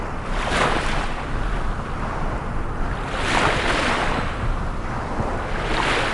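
Small waves washing, the hiss swelling and fading three times over a steady low rush.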